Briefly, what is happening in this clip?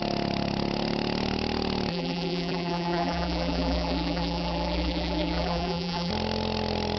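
6.5 hp Honda-clone single-cylinder engine of a Manco Thunderbird minibike running at steady revs during a burnout, the rear tire spinning against the asphalt.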